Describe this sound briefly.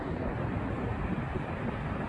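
Steady rushing roar of a fast, muddy river running through whitewater rapids, swelling louder at times.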